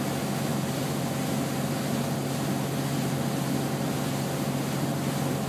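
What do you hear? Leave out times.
Motorboat engine running steadily at towing speed while pulling a water skier, with an even hiss of rushing wake water and wind.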